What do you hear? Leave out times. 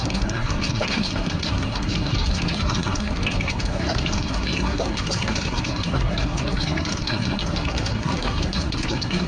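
Water dripping and trickling into a koi pond, a steady patter of many small drips.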